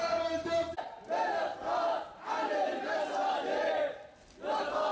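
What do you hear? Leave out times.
Crowd of marchers chanting Arabic protest slogans together.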